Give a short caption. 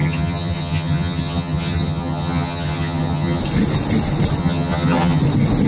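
Kitchen faucet spray running steadily into a stainless-steel sink as black bass are rinsed, with scattered knocks and clatters of the fish and gloved hands against the sink.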